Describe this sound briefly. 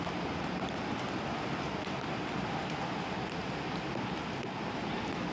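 Outdoor ambience.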